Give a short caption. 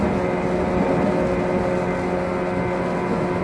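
Running sound inside a JR 115-series electric train's motor car: the MT54 traction motors and gearing whine at a steady pitch over the rumble of the wheels on the rails, the train cruising at an even speed.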